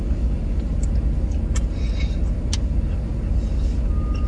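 Pickup truck engine idling, a steady low rumble heard from inside the cab, with a few faint clicks.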